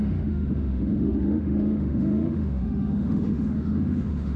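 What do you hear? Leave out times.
Off-road vehicle engine running under way and revving in the mud.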